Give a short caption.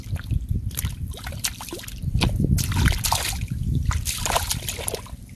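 Hands and bare feet working through shallow muddy water: an irregular run of short wet splashes, squelches and drips.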